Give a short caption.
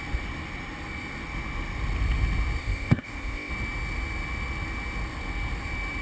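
Steady engine and propeller drone with wind rush inside a small single-engine high-wing plane in flight, swelling with low buffeting now and then.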